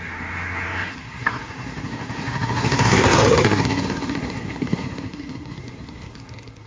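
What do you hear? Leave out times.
Yamaha DT 175 single-cylinder two-stroke trail bike accelerating toward and past.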